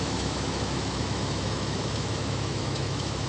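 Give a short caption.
Steady low hum of a SEAT hatchback's engine at idle as the car creeps slowly into a parking space, over an even background hiss.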